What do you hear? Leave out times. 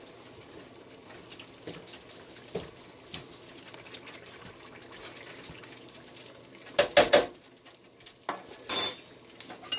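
Battered striped bass frying in hot oil in an electric deep fryer, a steady faint sizzle.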